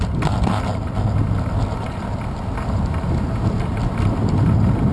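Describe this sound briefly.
Wind rumble and road vibration picked up by a handlebar-mounted GoPro Hero 2 on a moving bicycle.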